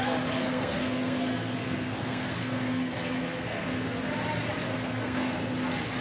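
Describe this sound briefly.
Construction-site noise: an engine or machine running with a steady hum, with workers' voices in the background.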